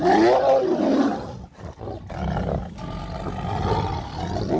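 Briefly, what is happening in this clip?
Several Siberian tigers growling and snarling over meat.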